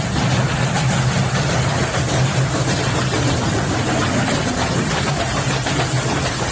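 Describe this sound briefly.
A steam locomotive passes close by under power.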